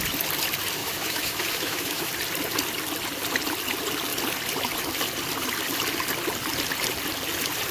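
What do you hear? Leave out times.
Kayak paddle strokes dripping and splashing, with water trickling along the hull as the kayak glides through calm river water.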